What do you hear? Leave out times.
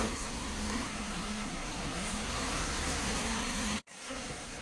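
Steady low rumble under a hiss, with a few light clicks.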